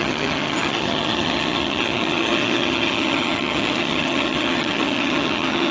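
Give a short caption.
O scale three-rail model trains running: a steady rumble of wheels on the track and motor hum, with diesel engine sound from the locomotives' onboard sound systems.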